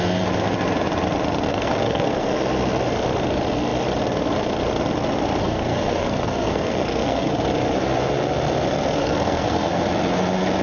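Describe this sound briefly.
A pack of racing go-karts' engines running together on the circuit, several engines overlapping and rising and falling in pitch.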